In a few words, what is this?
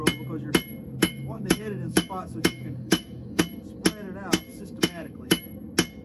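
hammer on anvil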